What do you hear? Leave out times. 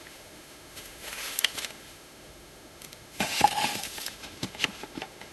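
Hands handling trap materials: rustling and small clicks in three short spells.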